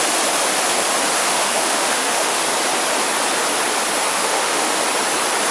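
Stream water cascading over rocks in a small waterfall: a loud, steady, even rush of water.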